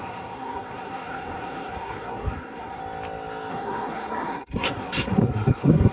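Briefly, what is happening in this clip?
A steady machine hum with several fixed tones.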